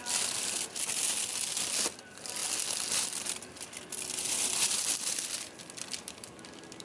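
Plastic packaging crinkling and rustling close to the microphone in uneven bursts, with a short pause about one and a half seconds in.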